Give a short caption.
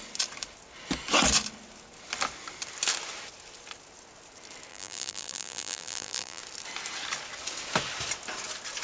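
Objects being handled: an irregular run of clinks, knocks and rustling.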